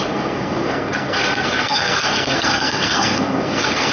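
Metal spoon stirring a thin, watery tempering in a stainless steel frying pan, with light scrapes and a small click against the pan about two seconds in, over a faint steady hiss from the heating liquid.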